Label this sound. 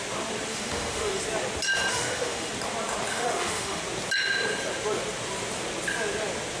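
kettlebell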